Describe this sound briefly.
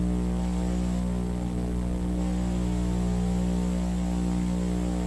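Steady electrical mains hum with a stack of overtones and a faint, steady high-pitched whine, unchanging throughout.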